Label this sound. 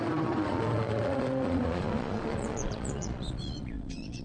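birds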